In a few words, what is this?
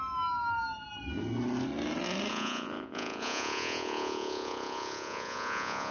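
siren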